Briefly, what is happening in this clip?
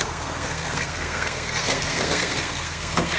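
Ready-mix concrete truck's engine running steadily as wet concrete slides down the steel chute and slops into the forms.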